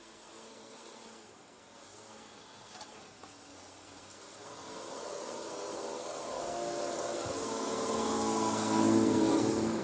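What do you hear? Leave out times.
GAZ Sobol 4x4 van driving past on a snowy forest track.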